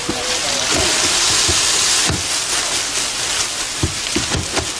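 Dense rustling and crunching of ripe rice stalks being cut by hand with sickles. Irregular sharp knocks come through it, several in quick succession near the end.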